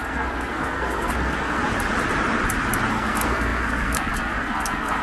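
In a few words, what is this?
road traffic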